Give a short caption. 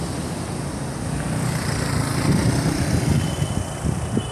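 Wind buffeting the microphone over street traffic.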